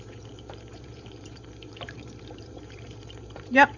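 Steady running water of an aquarium over a low hum, with a couple of faint ticks about one and two seconds in.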